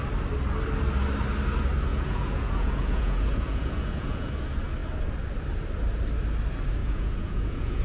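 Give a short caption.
City street traffic.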